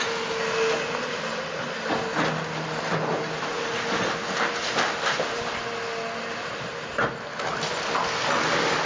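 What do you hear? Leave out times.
Caterpillar hydraulic excavator demolishing a building: the machine runs with a steady whine that sags in pitch now and then, while its bucket tears at the walls with repeated crashes and crunches of breaking masonry and falling rubble.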